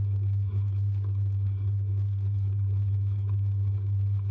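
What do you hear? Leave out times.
Mercury 80 hp outboard motor running steadily, pushing a rigid inflatable boat under way: a loud, even low drone.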